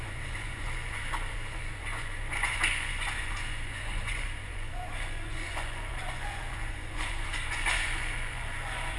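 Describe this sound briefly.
Ice hockey rink ambience.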